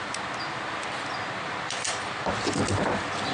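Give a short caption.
Light metallic clicks and ticks of steel piston rings being handled and fitted onto a diesel piston.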